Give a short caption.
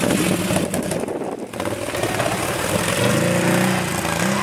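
Can-Am quad engine revving up and down as the ATV climbs and manoeuvres on a grassy slope.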